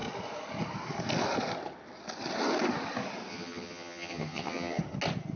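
Surfskate wheels rolling and carving on rough concrete, the rolling noise swelling as the rider pumps. A sharp clack a little after four and a half seconds in as the board meets the concrete box.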